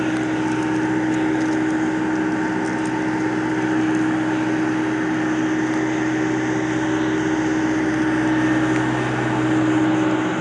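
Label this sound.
machine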